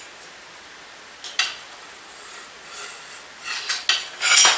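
Light metallic clinks and taps of outboard motor parts being handled and fitted together: a couple of clicks about one and a half seconds in, then a quick run of clinks, the loudest near the end.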